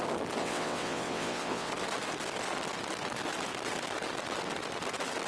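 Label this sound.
wind noise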